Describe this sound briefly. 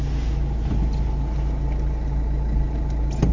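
Car engine running, heard from inside the cabin: a steady low rumble with a couple of light knocks.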